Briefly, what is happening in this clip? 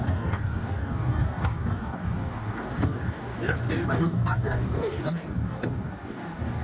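Scenic Railway carriage running on its steep track: a steady low rumble of the wheels on the rails.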